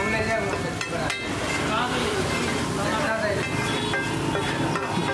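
Steel spatula scraping and clinking on a flat iron griddle (tawa) while a spiced scrambled-egg mixture sizzles, with a few sharp metal knocks.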